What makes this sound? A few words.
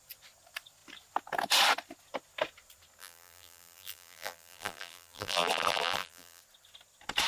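power drill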